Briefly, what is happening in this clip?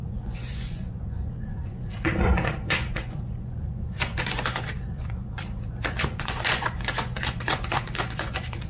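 Tarot cards being shuffled and dealt onto a tabletop: runs of quick papery clicks from the deck, broken by a few single sharper slaps as cards are set down.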